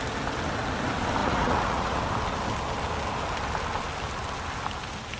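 A car driving past on a wet road: a steady hiss of tyres on wet asphalt that swells about one and a half seconds in and then slowly fades.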